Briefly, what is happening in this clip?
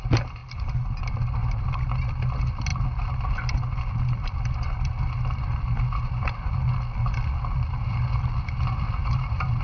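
Wind rushing over a GoPro's microphone on a moving bicycle: a steady, loud low rumble, with scattered sharp clicks and rattles from the bike rolling over a dirt road.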